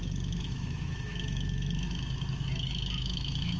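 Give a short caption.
Farm tractor's diesel engine running as it pushes and levels soil with its front blade.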